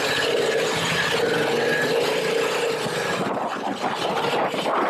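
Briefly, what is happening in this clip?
Riding a Yamaha MT-07's parallel-twin engine, heard from a helmet-mounted camera, with wind rushing over the microphone.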